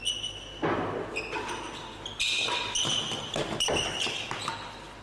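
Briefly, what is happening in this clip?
Real tennis rally.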